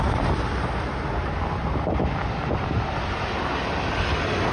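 Wind buffeting the microphone over a steady low rumble of street traffic.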